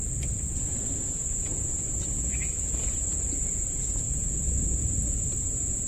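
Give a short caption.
Steady, unbroken high-pitched drone of insects.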